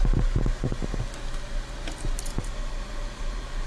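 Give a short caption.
Loud crackling and rubbing noise on a phone's microphone as the phone is handled and carried, dense with clicks and low rumble.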